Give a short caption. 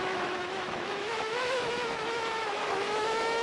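FPV drone's electric motors and propellers whining at a steady pitch over a rushing hiss.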